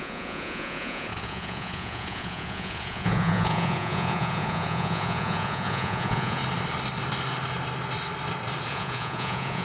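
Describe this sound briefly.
Rice combine harvester's engine running steadily with a constant low hum as the machine works.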